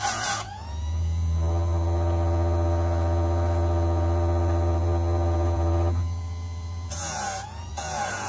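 Einhell electric chain sharpener grinding chainsaw chain teeth. A short grinding pass at the start is followed by the motor running unloaded with a steady hum for about five seconds while the chain is moved to the next tooth. Three short grinding passes come near the end, and the motor's pitch rises back after each one.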